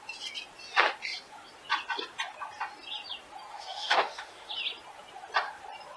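Small hand trowel scraping and scooping through dry potting mix in a fabric bag: short irregular scrapes, about half a dozen, with faint bird chirps.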